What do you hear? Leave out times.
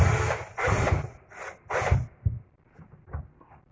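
Cordless drill-driver driving a screw into a kitchen cabinet's side panel.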